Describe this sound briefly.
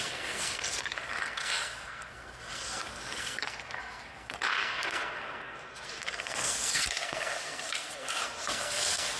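Hockey skate blades scraping and carving the ice as a goalie pushes and stops across the crease.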